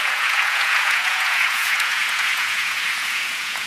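A large audience applauding, an even spatter of many hands clapping that holds steady and then fades away near the end.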